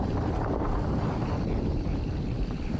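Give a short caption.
Steady low rumble of a fat bike's 4.8-inch tyres rolling over a dirt singletrack, mixed with wind buffeting the microphone.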